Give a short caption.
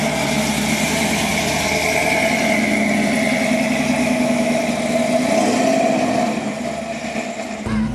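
American V8 engines in a string of short clips. A Chevrolet Chevelle idles low with a few quick throttle blips.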